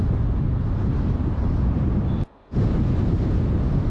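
Steady low rumble of a car's road and wind noise at highway speed. It cuts out abruptly for a fraction of a second about two and a half seconds in, then resumes.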